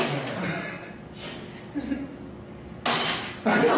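A glass pane struck with a hammer and breaking: a crash with glass ringing and tinkling that fades over about a second, then a second sharp strike and crash a little past two and a half seconds in.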